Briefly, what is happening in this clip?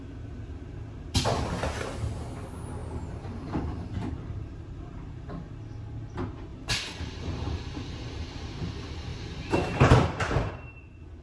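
Passenger doors of an RBDe 4/4 electric railcar opening with a sudden burst of air hiss and a clunk.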